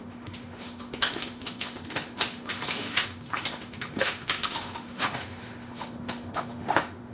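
Irregular small clicks, taps and crinkles of a clear plastic stamp sheet being handled, then a clear acrylic stamp set down on cardstock in a stamp positioning tool. A steady low hum runs underneath.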